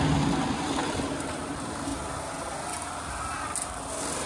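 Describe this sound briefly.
Asphalt finisher's engine running steadily, with occasional scrapes and knocks of rakes and shovels working the asphalt.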